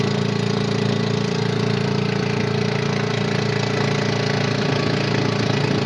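Small inboard engine of a motorized outrigger boat (bangka) running steadily underway, a constant low hum, over the rush of water and wind along the hull.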